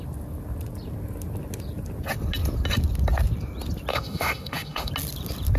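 A wood cooking fire under a large steel pan of heating vegetable oil, giving a run of sharp, irregular crackles and pops from about two seconds in, over a steady low rumble.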